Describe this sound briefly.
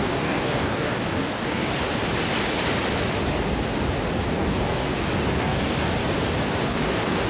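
Ocean surf breaking on a sandy beach.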